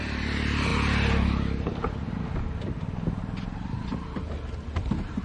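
A road vehicle passing close by on the road, its rumble swelling to a peak about a second in and fading away, then small clicks and knocks of people getting into a Suzuki hatchback, with a car door shutting in a sharp thunk right at the end.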